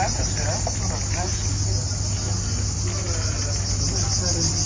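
Cicadas singing in a steady, high-pitched chorus with a fast, even pulsing texture, with faint voices underneath.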